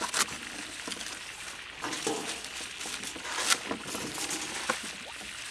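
Cleaver chopping bundled green vegetable stalks on a round wooden chopping block: irregular sharp knocks of the blade through the stems into the wood, with leaves rustling as they are handled between strikes.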